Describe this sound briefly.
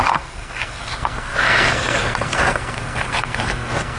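Razor knife slicing through cardboard on a wooden bench: stroke after stroke of scraping cuts along a curved line, mixed with short sharp clicks and taps of the blade.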